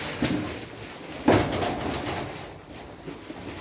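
A hard-shell suitcase being wheeled and handled on a hard floor: rolling wheels and clatter, with one loud knock about one and a half seconds in.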